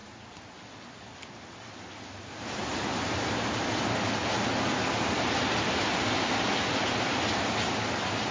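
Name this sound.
hiss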